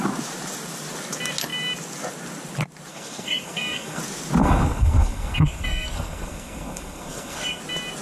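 A hunting dog's beeper collar sounding a short double beep about every two seconds, the slow run-mode signal that the dog is still moving. About four and a half seconds in there is a patch of crashing through brush with a sharp twig snap, the loudest sound, and a single sharp click comes about two and a half seconds in.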